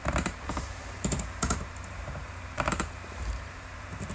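Computer keyboard keystrokes and mouse clicks: a scattered series of single sharp clicks, some in quick pairs, over a faint steady low hum.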